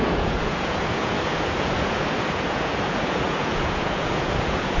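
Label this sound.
ambient noise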